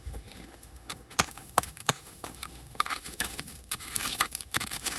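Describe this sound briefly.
Rocks and gravel being dug and shifted by hand: irregular sharp clicks and knocks of stone on stone.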